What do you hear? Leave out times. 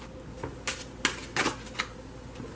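Tarot cards being handled: a few short, light clicks and slaps as a card is drawn from the deck and laid down on the spread.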